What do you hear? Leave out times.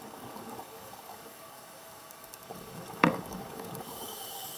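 Scuba diver breathing through a regulator underwater.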